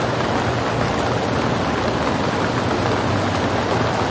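Steady rain, an even hiss with a low rumble beneath it.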